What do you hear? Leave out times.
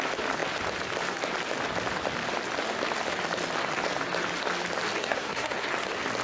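Concert audience applauding: dense, even clapping that holds at a steady level.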